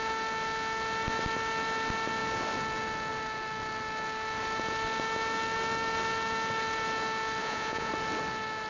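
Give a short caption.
Fireworks crackle and pop in sharp cracks over wind noise, recorded from the RC flying wing's onboard camera.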